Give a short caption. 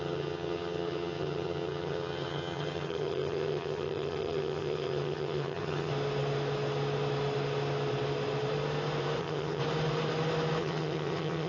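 500W air-cooled DC spindle motor running with nothing on its shaft, its whine and fan whir stepping up in pitch in several stages as its speed is turned up toward about 10,000 rpm.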